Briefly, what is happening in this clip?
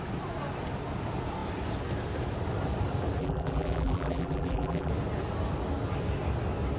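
Escalator running while being ridden down, a steady low rumble, with faint chatter of people in the station hall.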